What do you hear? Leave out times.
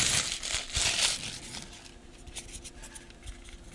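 Protective wrapping crinkling as it is pulled off a small earbud charging case.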